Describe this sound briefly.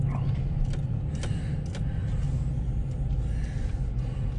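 Pickup truck's engine running low and steady while it pulls a boat trailer at low speed, heard from inside the cab, with a few light clicks and knocks scattered through.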